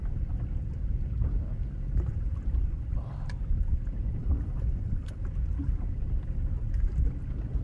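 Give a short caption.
Steady low wind rumble on the microphone aboard a fishing boat on open water.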